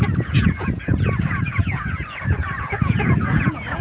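A flock of village chickens clucking and calling, with many short overlapping calls throughout.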